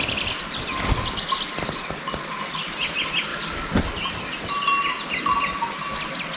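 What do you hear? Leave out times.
Many small birds chirping and singing in the early morning.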